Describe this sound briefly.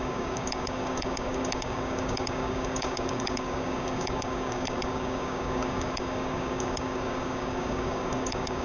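Computer mouse clicking in quick, irregular single and double clicks, ticking off file-type checkboxes one after another, with a few short pauses. Underneath is a steady hum.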